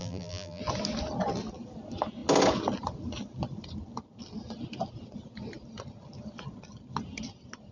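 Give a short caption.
Motorcycle engine starting and riding off. First come a few small clicks and two short bursts.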